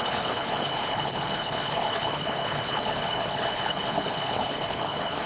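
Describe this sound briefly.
Chorus of singing insects: a steady, very high-pitched trill with a fast, even pulse.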